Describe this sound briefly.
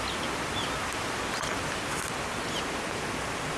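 Outdoor background noise with faint, scattered bird chirps.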